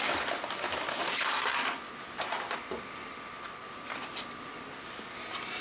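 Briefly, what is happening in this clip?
Tissue paper and card rustling as a necktie is unpacked from its gift box.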